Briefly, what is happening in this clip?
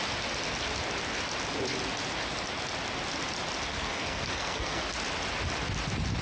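Steady rain falling on grass, puddles and a concrete yard.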